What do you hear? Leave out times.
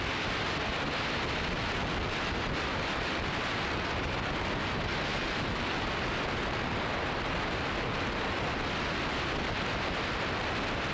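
A Yamaha XT600E motorcycle cruising at a steady road speed. Loud, constant wind rush on the microphone sits over the drone of its single-cylinder engine and the tyre noise.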